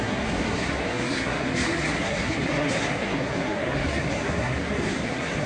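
Electric locomotive running: a steady, dense mechanical din with a constant hum.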